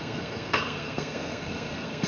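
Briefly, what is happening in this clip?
Hurco VMX 24 vertical machining centre running with a steady hiss and a few sharp clicks and knocks.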